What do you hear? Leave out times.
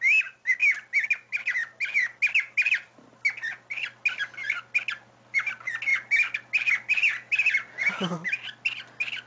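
Male cockatiel whistling non-stop in courtship of a female.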